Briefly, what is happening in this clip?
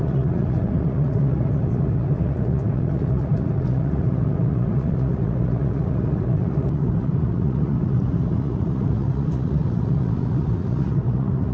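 Steady low cabin drone of an Airbus A330-900neo airliner in cruise: airflow and engine noise heard inside the passenger cabin, unchanging throughout.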